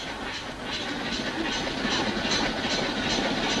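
Train running along the rails, its wheels clattering in an even rhythm over the rail joints, getting a little louder over the span.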